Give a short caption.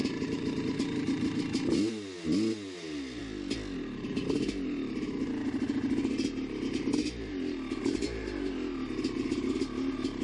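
Maico 660 dirt bike's single-cylinder two-stroke engine running under a rider on a test run after an air-filter rework, revving up and down.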